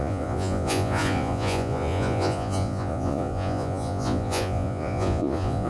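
A handful of faint clicks and light taps, scattered and irregular, the sharpest about a second in and again about four and a half seconds in, from hands working a CPU cooler's plastic push-pin mounts into the motherboard.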